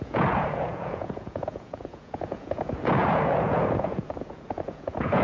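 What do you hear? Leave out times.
Horses galloping on a dirt trail, hoofbeats in a fast, dense clatter, on a thin-sounding 1930s film soundtrack.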